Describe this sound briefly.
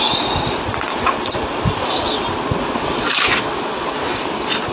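Pages of a paper textbook being turned and handled: soft rustles and light clicks.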